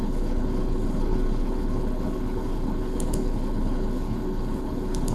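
Steady low electrical hum of the recording setup, with faint computer mouse double-clicks a little over two and a half seconds in and again near the end.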